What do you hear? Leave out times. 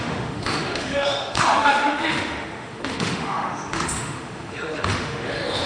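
Basketball bouncing on a hardwood gym floor during play, with players' voices and calls echoing around the gym.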